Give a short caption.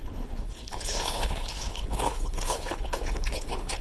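Close-miked eating sounds: chewing with many quick wet clicks and smacks, and a few longer sucking noises.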